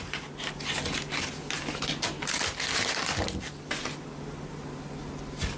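A rapid, irregular clatter of small clicks and rustles lasting a few seconds, over a steady low hum; one more click near the end.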